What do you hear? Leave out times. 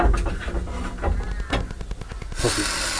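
Table knife scraping spread from a plastic tub and spreading it on bread rolls: small irregular scrapes and taps.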